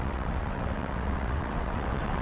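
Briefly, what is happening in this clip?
Passing city road traffic.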